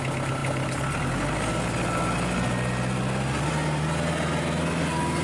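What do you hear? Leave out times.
2009 Kubota L4740 compact tractor's four-cylinder diesel engine idling steadily.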